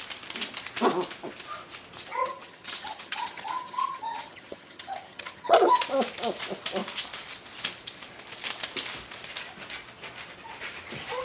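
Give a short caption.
German shepherd puppies play-fighting.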